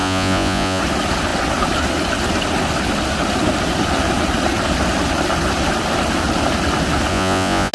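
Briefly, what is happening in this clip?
Water pouring steadily from a metal flume onto a micro-hydro turbine box and spilling over its front edge into the creek below, an even rushing splash.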